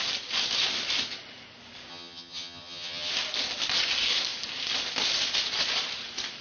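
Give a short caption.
Gift wrapping paper crinkling and tearing as a present is unwrapped by hand, in surges of crackly rustling.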